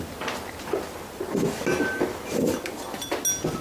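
Metal parts clinking and knocking as they are handled on a workbench: a string of separate knocks and clinks, the loudest just at the start, several leaving a short ringing tone.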